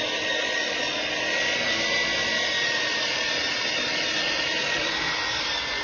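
A power tool or machine motor running steadily: a continuous high whine over an even hiss.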